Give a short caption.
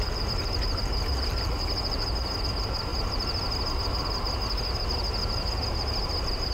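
Steady high-pitched insect chorus, one unbroken trill, over a low background rumble.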